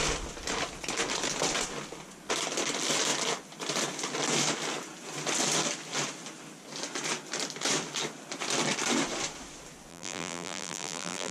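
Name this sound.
rooster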